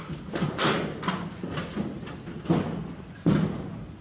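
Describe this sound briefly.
A run of irregular knocks and thumps.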